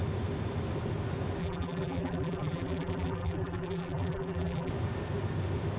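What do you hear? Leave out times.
Airbus A320 full flight simulator's cockpit sound system playing a steady, unbroken low rumble of engine and airflow noise during an approach on one engine with the landing gear down.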